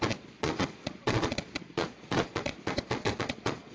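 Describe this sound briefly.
Consumer fireworks going off together, roman candles firing ball after ball.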